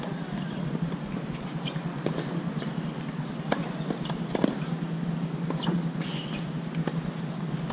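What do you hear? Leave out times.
Outdoor ambience with a steady low hum and scattered faint clicks and taps.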